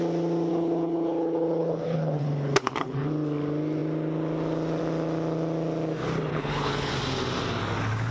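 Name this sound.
car engine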